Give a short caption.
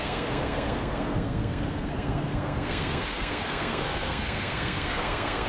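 Wind buffeting the microphone of a phone carried on a moving motorcycle, with the motorcycle engine's steady drone underneath.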